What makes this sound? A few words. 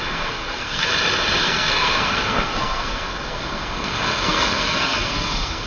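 ocean waves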